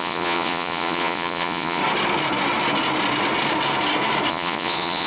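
Horse-pull dynamometer truck being dragged by a team of draft horses, its mechanism giving a loud, steady grinding, rattling noise. A short high tone sounds about four and a half seconds in.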